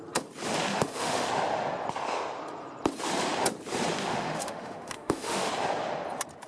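Gunfire at a shooting range: a few sharp single shots, and three longer stretches of rapid, overlapping fire of one to two seconds each. Among the single shots is the bolt-action M1903 Springfield rifle being fired, and its bolt is then worked.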